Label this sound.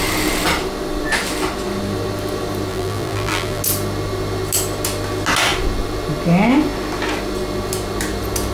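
sewing machine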